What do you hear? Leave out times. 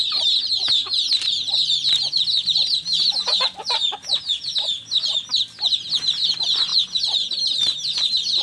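Native chickens clucking in a yard over a dense, unbroken high-pitched chirping. A few short flurries of noise, such as wing flaps, stand out along the way.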